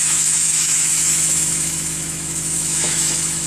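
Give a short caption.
Thin ragi dosa batter sizzling and hissing as it is poured onto a hot dosa griddle.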